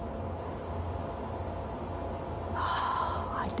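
A woman's sharp gasp, a short breathy intake about three seconds in, the sound of sudden realisation, over a steady low hum.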